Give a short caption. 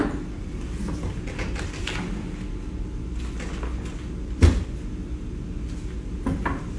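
A few scattered knocks and clicks over a quiet room.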